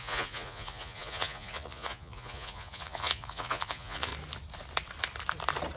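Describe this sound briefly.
Packing material crinkling and rustling as hands dig through a cardboard shipping box, in short, irregular crackles.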